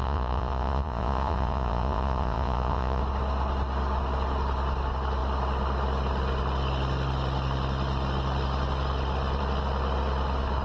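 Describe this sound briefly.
12-valve Cummins 5.9-litre inline-six turbo diesel running through a 4-inch straight-pipe exhaust, heard right at the tailpipe: a steady, deep drone at cruising speed while towing a load, with tyre and road noise underneath.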